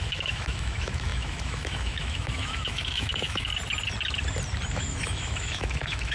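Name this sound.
frogs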